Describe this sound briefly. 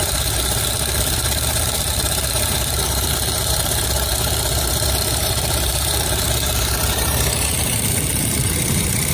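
Engine of a 1929 Travel Air biplane running steadily.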